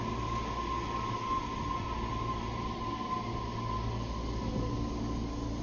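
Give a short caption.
Tobu Railway electric commuter train standing at a platform with its doors open.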